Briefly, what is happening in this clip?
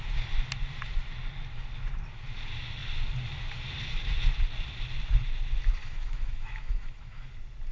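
Wind buffeting a camera microphone on a mountain bike riding fast down a dirt trail, over a continuous rumble of tyres on the ground and occasional knocks as the bike hits bumps.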